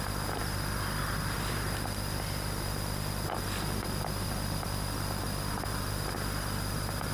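Damp groundbait being squeezed and pressed by hand around a small feeder cage, giving a few scattered soft clicks over a steady hiss. The sharpest click comes about three and a half seconds in.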